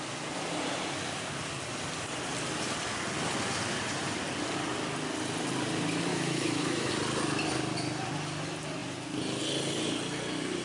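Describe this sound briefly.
Market ambience: indistinct voices over a steady noisy background.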